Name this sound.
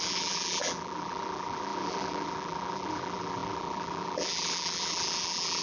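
vacuum gripper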